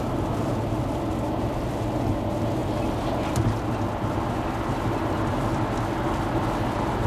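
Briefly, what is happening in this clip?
Steady road noise inside a moving vehicle at highway speed: engine and tyre rumble.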